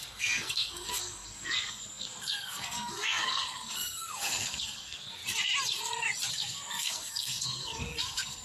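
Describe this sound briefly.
Small birds chirping and twittering.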